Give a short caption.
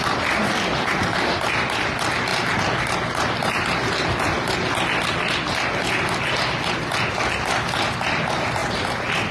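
Congregation applauding.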